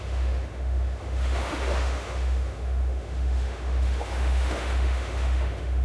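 Sea waves washing in twice, about two seconds apart, over a deep, even throb pulsing about twice a second.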